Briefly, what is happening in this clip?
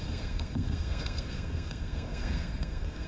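Wind buffeting the action camera's microphone: a steady low rumble, with a few faint clicks.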